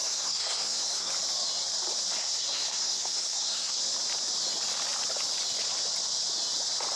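Steady, high-pitched chorus of insects on a summer evening, with faint scattered clicks and rustles.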